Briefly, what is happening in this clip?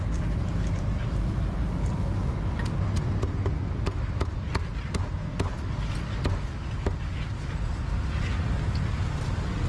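Steady street-traffic rumble, with a cleaver striking a chopping board again and again in sharp, irregular knocks.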